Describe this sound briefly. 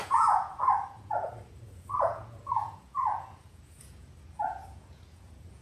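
17-day-old Labrador retriever puppies whimpering: a string of short, high cries, each falling in pitch, coming in clusters with pauses between them.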